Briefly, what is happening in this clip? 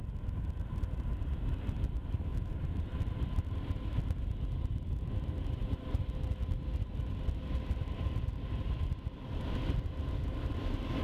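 Canadian Pacific diesel freight locomotives running as an intermodal freight train approaches, a deep steady rumble.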